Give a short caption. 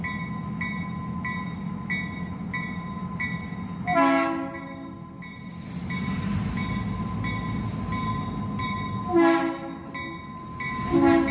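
Approaching Norfolk Southern diesel freight locomotives: a steady engine rumble.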